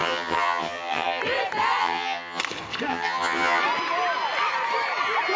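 Softball crowd cheering and shouting, many voices overlapping. There is a brief lull about two seconds in, then a single sharp crack.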